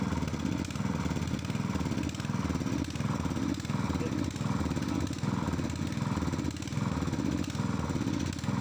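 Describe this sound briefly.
Small single-cylinder four-stroke engine of a Daiho water pump running on LPG fed by hose from a 3 kg gas cylinder.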